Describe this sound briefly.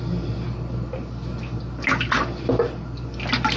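Hands rubbing raw chicken pieces in lemon water in a plastic basin.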